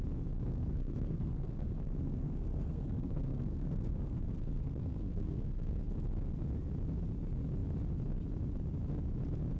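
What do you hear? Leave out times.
Airliner jet engines at takeoff thrust heard from inside the passenger cabin: a loud, steady low roar through the takeoff roll and lift-off.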